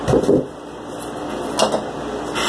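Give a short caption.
Cardboard and hand tools being handled on a wooden desk: a few knocks and taps.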